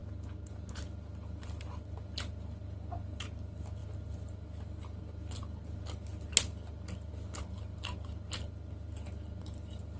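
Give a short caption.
Close-up mouth sounds of chewing and biting grilled lamb chop meat: many small wet clicks and crackles at irregular moments.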